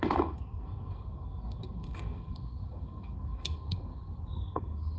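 Small clicks and taps of a lawn mower carburetor and its small parts being handled and fitted by hand, with a couple of louder clicks just after the start, over a faint low hum.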